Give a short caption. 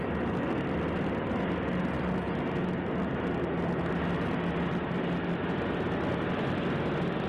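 Douglas C-47 transport planes flying overhead, a steady drone of their twin radial piston engines and propellers.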